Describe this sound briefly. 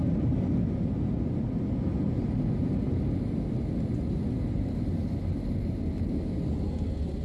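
Cabin noise of a Boeing 737 decelerating on the runway after touchdown.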